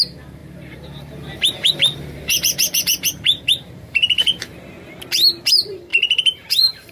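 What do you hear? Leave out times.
Caged male cucak ijo (green leafbird) singing at full volume (gacor): short rising whistled notes and quick chattering runs.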